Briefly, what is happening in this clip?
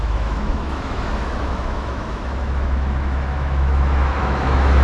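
Road traffic.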